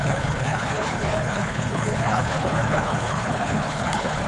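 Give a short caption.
Open-air cricket ground ambience: faint, distant voices of players calling across the field over a steady low hum.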